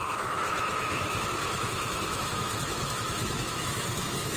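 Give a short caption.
HO-scale model of the VT 11.5 TEE diesel train running along the track.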